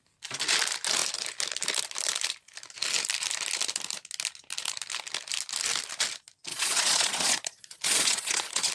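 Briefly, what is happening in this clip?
Clear plastic bags of Lego pieces crinkling and being torn open by hand, in long rustling spells with short pauses between them.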